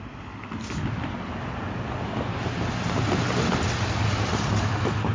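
A road vehicle, most likely a truck, drives past: engine hum and tyre noise build over a few seconds, peak around the middle, and begin to fade near the end.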